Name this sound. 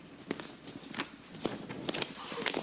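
paper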